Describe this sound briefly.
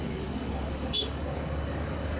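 Outdoor street ambience.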